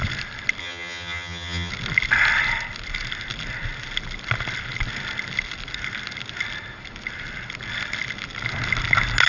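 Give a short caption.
Skis sliding through fresh snow with small knocks and clicks.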